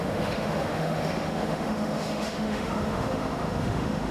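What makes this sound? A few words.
tram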